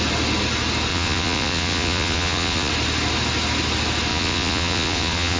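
Band sawmill running: a steady machine hum under a loud, even hiss.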